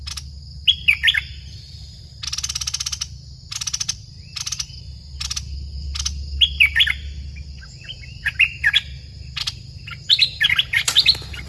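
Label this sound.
bulbul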